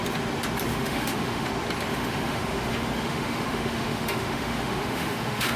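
Steady low hum with a few light plastic clicks from a printer paper cassette as its guides are adjusted.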